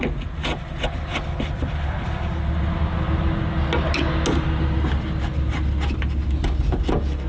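Hands and tools working on a truck's luggage-door latch hardware: irregular clicks, knocks and scraping, a few louder knocks around the middle and near the end, over a steady low hum.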